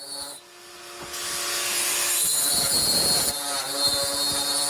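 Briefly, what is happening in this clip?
Angle grinder with a diamond core bit boring a faucet hole through a granite countertop. The motor whines up first.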